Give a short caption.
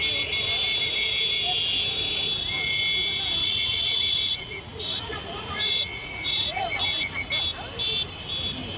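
Horns of a motorcycle convoy sounding together: several steady high blaring tones with a rapid beeping horn among them, over the rumble of the motorcycles and people's shouting voices.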